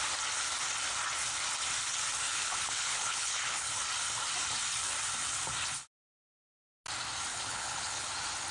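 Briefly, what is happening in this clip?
Chopped onion sizzling steadily as it fries in oil in an aluminium saucepan, stirred with a wooden spoon.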